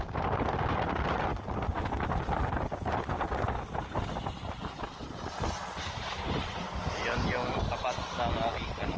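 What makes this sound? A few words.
wind noise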